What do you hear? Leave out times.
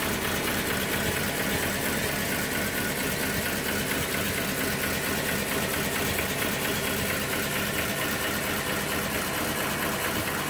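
1935 Ford flathead V8 idling steadily, heard close up from beneath the car. After a quieter stretch.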